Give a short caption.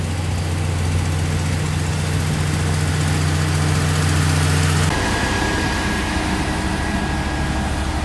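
Heavy diesel road-building machinery running steadily.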